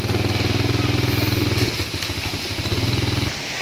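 Dog growling low in two long rumbles with a short break between them, stopping abruptly near the end: a warning growl at being teased.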